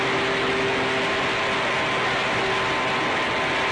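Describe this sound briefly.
Electric motor and propeller of an Easy Pigeon model aeroplane running steadily in flight, a steady whine under loud air rush on the onboard camera's microphone.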